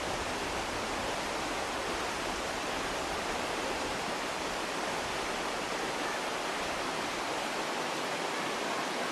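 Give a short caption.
Shallow river rushing over stones and small rapids, a steady noise of running water.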